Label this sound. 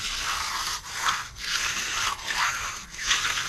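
concrete edger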